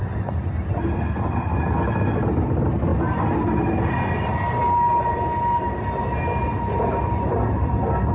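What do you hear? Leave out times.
Freight cars rolling past close by: a steady low rumble of steel wheels on rail.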